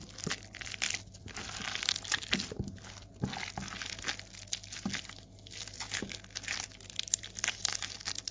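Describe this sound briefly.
Hands squeezing and kneading soaked, crumbled soap: wet crunching and crackling, in repeated irregular squeezes.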